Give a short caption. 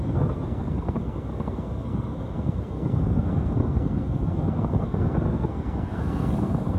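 Motorcycle under way: a steady rush of wind over the microphone mixed with engine and road noise.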